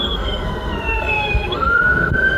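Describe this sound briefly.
Emergency vehicle siren wailing, its pitch rising, holding and sliding back down in slow cycles.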